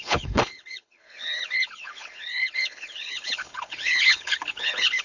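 Young silkie chickens peeping over and over in short, high, hooked calls. There is a loud thump about half a second in and a brief gap just after it.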